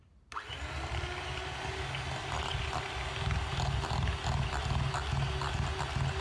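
Electric hand mixer switched on about half a second in, its motor running steadily while the twin whisk beaters tick against the glass bowl, beating eggs and sugar.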